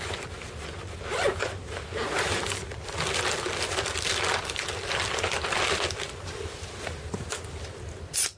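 Thin plastic shopping bag rustling and crinkling as a hand rummages through it, with a sharp crack about one and a half seconds in. A few short sharp clicks come near the end.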